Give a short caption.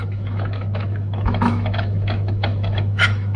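Screwdriver turning a CPU heatsink's mounting screws, a run of small irregular metal clicks and ticks over a steady low hum. The screws are being tightened a little at a time in a cross pattern so the heatsink sits level on the processor.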